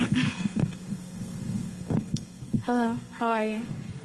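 A microphone being handled at a lectern: several low thumps and a sharp click, over a steady low hum from the sound system. Near the end come two short hummed vocal sounds, like "mm-hm".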